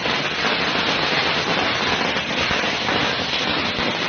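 Firecrackers going off in a continuous, dense crackle with no break.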